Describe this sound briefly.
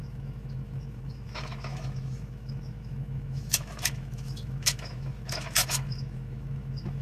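Chain hoist's metal chain rattling and clicking in short bursts as it is pulled hand over hand.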